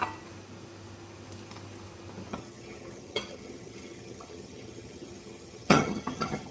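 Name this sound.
frying pan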